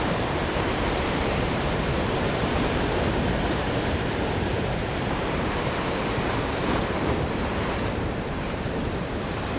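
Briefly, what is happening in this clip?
Ocean surf breaking and washing against a rocky shoreline, a steady rushing that swells and eases, with some wind on the microphone.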